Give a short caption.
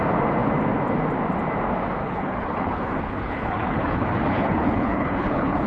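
Jet airliner engines.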